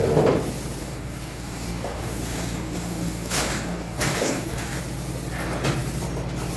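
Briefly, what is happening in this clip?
Paint rollers rubbing over a wall, with a few short, louder scraping rubs, over a steady low hum.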